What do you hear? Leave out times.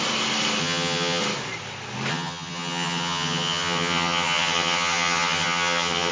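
Rock buggy's engine working hard while crawling up rock ledges.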